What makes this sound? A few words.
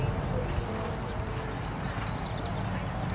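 horse hooves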